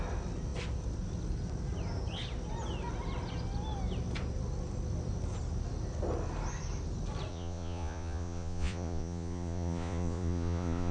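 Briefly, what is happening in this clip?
Outdoor ambience: a steady high insect drone with scattered short bird chirps over a low steady rumble.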